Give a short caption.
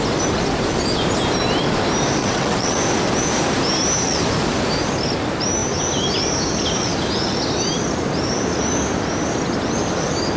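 Songbirds singing and chirping over a faint steady outdoor rush: many short, high, arched notes in quick series.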